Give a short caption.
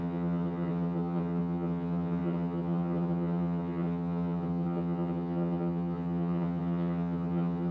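Airliner cabin noise in flight: a steady, even rush of engine and airflow noise, heaviest in the low range.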